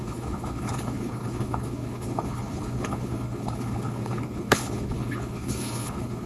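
A metal ladle stirring simmering winter melon soup in an aluminium pot, clinking against the pot a few times, loudest about four and a half seconds in, over a steady low hum.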